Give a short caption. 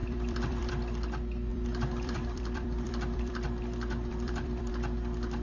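Servo-driven walking-foot (triple-feed) lockstitch industrial sewing machine stitching through thick layered leather, a rapid, even run of needle strokes over a steady motor hum.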